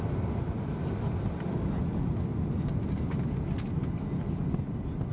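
Cabin noise of a Boeing 767-200 rolling along the runway: a loud, steady rumble from the engines and landing gear, with a few light rattling clicks.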